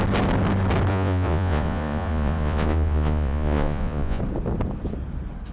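Citroën Saxo race car's engine heard from inside the cabin, running loud and steady under load with sharp cracks over it; about four seconds in the revs fall away, then climb again near the end.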